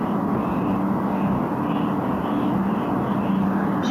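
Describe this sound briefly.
Steady background noise with a constant low hum, and faint, brief high chirps now and then.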